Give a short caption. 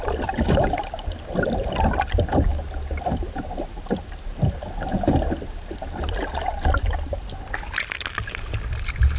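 Muffled underwater sloshing, bubbling and knocks heard through a GoPro's housing held below the surface.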